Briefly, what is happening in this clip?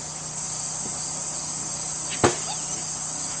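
Steady high-pitched chorus of insects, crickets among them.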